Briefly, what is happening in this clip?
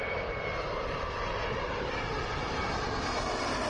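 Two twin-engine jet airliners passing low overhead on landing approach, one after the other. Each pass is a swelling jet engine whine and rush with a sweeping, phasing tone that peaks as the plane goes over.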